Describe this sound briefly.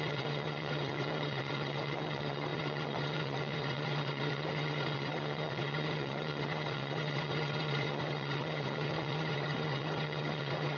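Fishing boat's engine running steadily under way, a loud, unchanging drone with a strong low hum.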